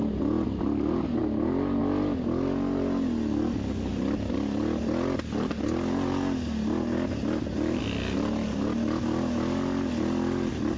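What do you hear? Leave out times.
Off-road vehicle engine running under constantly changing throttle.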